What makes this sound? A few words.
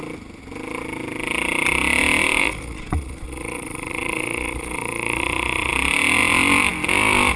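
dirt bike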